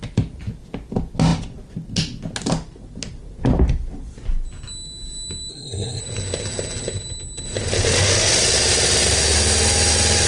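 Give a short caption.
Plastic Lego Technic parts clicking and knocking as a bearing test rig is handled and adjusted.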